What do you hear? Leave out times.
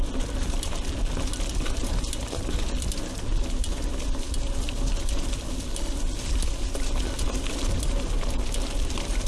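Mountain bike riding down a forest trail, heard from an action camera on the rider: a steady low rumble with constant clicking and rattling of the bike over the rough ground.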